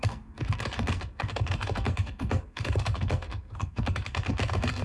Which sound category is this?
Sound effects > Other mechanisms, engines, machines